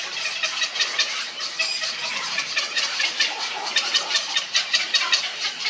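Black-crowned night herons at their nests chattering in rapid, dense clicks, many per second, keeping on without a break.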